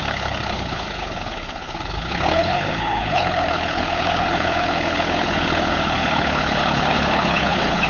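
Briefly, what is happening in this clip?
John Deere 5310's three-cylinder diesel engine working a cage-wheeled tractor through wet paddy mud.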